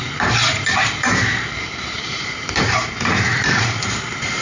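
A spatula stirring and scraping whole spices (cumin, coriander seeds, ajwain, curry leaves) around a non-stick frying pan of hot oil, in two bursts of short scraping strokes, over a low sizzle of the oil as the spices sauté.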